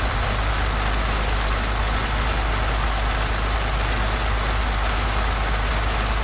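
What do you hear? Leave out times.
Rolls-Royce Merlin XX 27-litre V12 aero engine, freshly rebuilt, running steadily on a test stand with its propeller turning.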